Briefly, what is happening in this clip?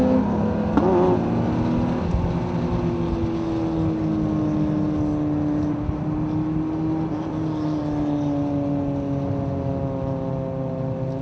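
BMW E36 M3 straight-six engine heard from inside the cabin, its revs climbing and dropping several times with throttle and shifts.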